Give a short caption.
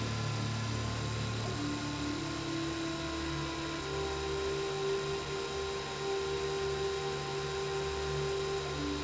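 Whine of the MJX F45 RC helicopter's electric motor and gears, picked up close by its onboard camera, running steadily.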